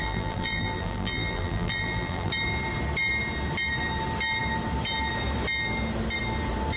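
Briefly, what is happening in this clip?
Two GE C40-8W diesel locomotives and the first freight cars rumbling past.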